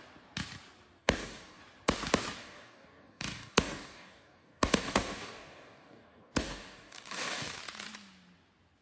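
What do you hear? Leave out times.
Consumer fireworks going off in quick succession.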